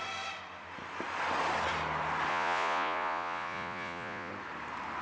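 Cars driving past one after another, their engine and tyre noise swelling as each goes by, about two seconds in and again near the end. A car horn's toot dies away at the very start.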